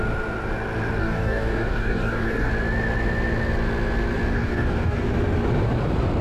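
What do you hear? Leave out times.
A 50cc GY6-type scooter's four-stroke single-cylinder engine running under way.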